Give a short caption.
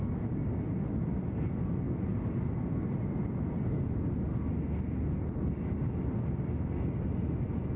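Steady rumbling cabin noise inside an N700 series Shinkansen running at high speed.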